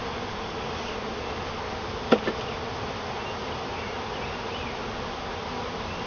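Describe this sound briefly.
A mass of honeybees from a freshly installed package buzzing in a steady hum around an open hive.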